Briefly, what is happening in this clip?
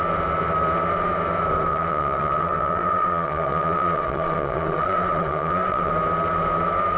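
Blade 350 QX quadcopter's brushless motors and propellers whining steadily, heard from the GoPro mounted on the craft, the pitch wavering slightly as the motors adjust in flight.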